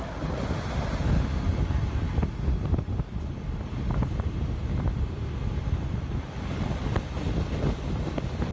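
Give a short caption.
Wind rushing over the microphone on a moving motorcycle, with the motorcycle's engine and road noise underneath.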